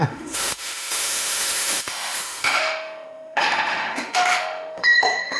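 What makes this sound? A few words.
hammer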